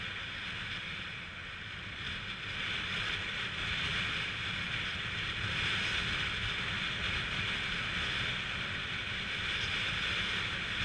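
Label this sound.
scooter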